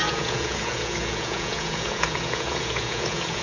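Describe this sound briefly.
Samosas deep-frying in hot oil: a steady sizzle and bubbling, with a few sharp clicks.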